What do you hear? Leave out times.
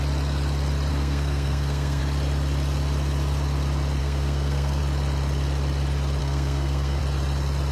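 A large engine running steadily at a constant speed, a deep unchanging drone.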